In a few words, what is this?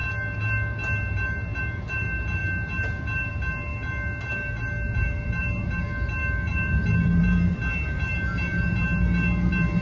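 crossing bell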